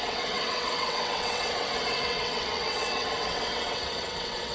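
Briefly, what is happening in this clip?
Small electric motors and gearing of a radio-controlled construction model whining, their pitch rising and falling as they speed up and slow down.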